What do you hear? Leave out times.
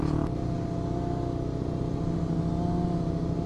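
Motorcycle engine running at a steady cruise with an even, unchanging pitch, heard through a helmet microphone.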